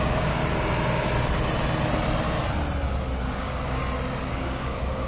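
Mahindra 595 DI tractor's diesel engine running steadily under the load of a heavy trolley; about two and a half seconds in its note drops slightly and gets a little softer.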